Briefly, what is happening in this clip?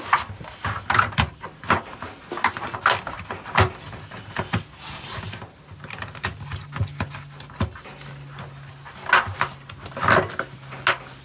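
Irregular clicks, light knocks and rubbing as a metal spring retaining band is stretched and worked into the groove of a washing machine's rubber door seal.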